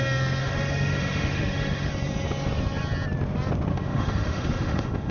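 Snowmobile skimming across open water at high throttle, its engine giving a steady high-pitched whine. The whine drops away about three seconds in, then climbs back briefly before fading, over a constant rush of spray and air noise.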